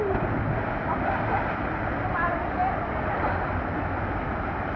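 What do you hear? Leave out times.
Steady rush of water.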